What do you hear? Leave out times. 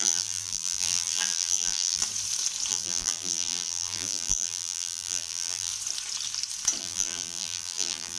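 Sliced onions sizzling in hot oil in a kadai, with a steady hiss and the spatula clicking and scraping against the pan as they are stirred.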